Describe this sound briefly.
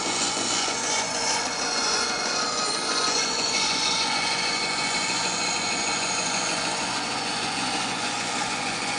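Laguna 14BX bandsaw running steadily with a narrow blade cutting a tight curve freehand through 3/4-inch maple, the motor and blade sound blending with the steady sawing of the wood.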